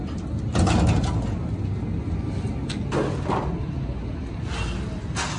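Peanut roasting machine running with a steady low hum. Dry roasted peanuts rattle and scrape against the metal pan and perforated chute in a few short bursts, the loudest about a second in.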